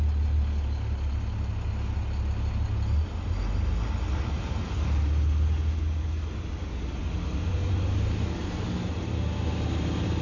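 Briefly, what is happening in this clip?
Straight-piped International DT466E inline-six turbo diesel running under way, heard from the driver's seat: a loud, deep exhaust drone that steps up and down in level as the truck accelerates and cruises.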